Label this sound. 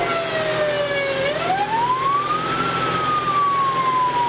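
siren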